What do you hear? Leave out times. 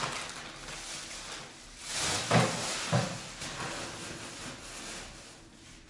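Plastic bags rustling and crinkling as belongings are packed into them.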